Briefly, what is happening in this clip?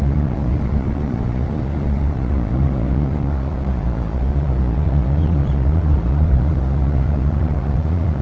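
Steady low drone of a passing limestone carrier's engine, with an even hiss over it.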